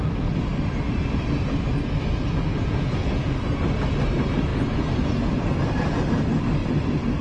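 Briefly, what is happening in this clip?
Covered hopper cars of a grain freight train rolling past: a steady rumble of steel wheels on the rails.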